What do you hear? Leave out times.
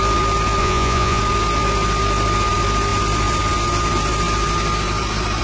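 Sculpfun S30 Ultra diode laser engraver running as its head moves over plywood, cutting.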